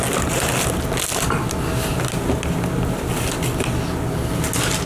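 Paper wrappers and the paper-lined takeout tray rustling and crinkling as hands handle a cheeseburger and onion rings. The sound comes as scattered light clicks and crinkles, with the loudest crinkle about a second in.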